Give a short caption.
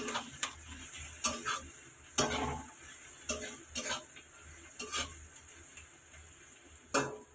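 Steel spatula scraping and clacking against a metal kadai while stirring sliced onions and whole spices frying in hot oil, with an irregular run of strokes over a steady sizzle.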